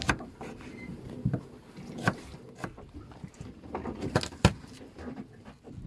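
Kitchen knife cutting onion and garlic on a wooden cutting board, the blade knocking the board in sharp, irregularly spaced knocks, the loudest about four and a half seconds in.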